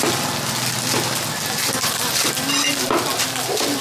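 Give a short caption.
Meat cleaver chopping leafy greens on a thick wooden chopping block.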